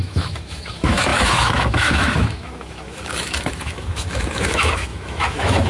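Spiny lobsters' spiny shells and legs scraping and clattering against each other and the boat's fibreglass as they are pulled out of the hold and piled on the deck, with a louder stretch of scraping about half a second in.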